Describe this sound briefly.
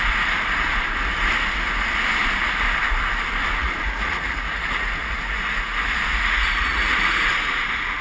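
Snowboard sliding down groomed snow, a steady rushing hiss of the board over the snow mixed with wind buffeting the GoPro's microphone, with a few brief louder scrapes.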